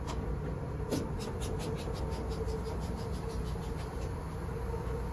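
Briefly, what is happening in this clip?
Steady machinery hum of a bank of running industrial laundry tumble dryers, with a held tone and low rumble.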